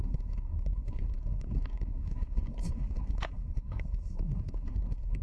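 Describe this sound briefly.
Car driving along a rutted dirt road, heard from inside the cabin. A steady low rumble of engine and tyres on the dirt, with a few small knocks and rattles.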